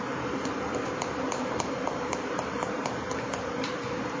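Light, quick ticks, about three a second, as a small container of asafoetida powder is tapped against a metal spoon to shake the powder out, over a steady faint hum.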